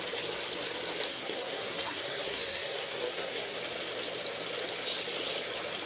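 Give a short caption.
Water trickling and pouring steadily into a garden fish pond. A few brief, faint high chirps sound now and then over it.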